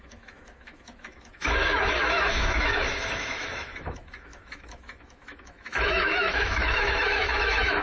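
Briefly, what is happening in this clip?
Dodge Tradesman van engine being started cold: after a long quiet stretch.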